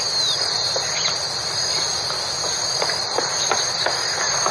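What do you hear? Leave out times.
Farmyard ambience.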